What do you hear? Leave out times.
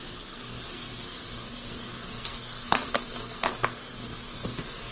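Shrimp sizzling steadily in a pan of garlic butter, olive oil and white wine sauce.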